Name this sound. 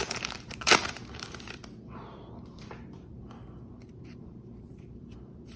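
foil wrapper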